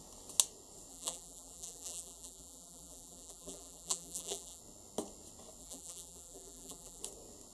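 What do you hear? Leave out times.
Origami paper being folded and creased by hand on a wooden tabletop: irregular small crinkles, crackles and taps as the fingers press and smooth the folds.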